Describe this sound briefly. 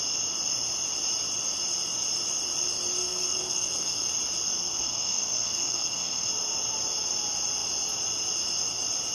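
Crickets chirping steadily in a dense night chorus, pitched high and unbroken throughout.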